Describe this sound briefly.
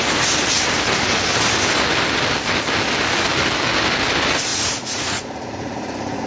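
Compressed-air blow gun hissing in long blasts as it blows dirt off the blade of a cordless hedge trimmer.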